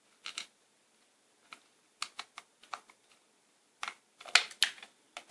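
Light plastic clicks and taps from a black plastic USB speaker bar's housing being handled and its parts fitted together. They come irregularly, with a louder cluster about four and a half seconds in.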